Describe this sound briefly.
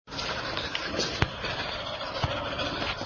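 A dog's teeth gnawing and scraping on a rubber chew-stick toothbrush toy.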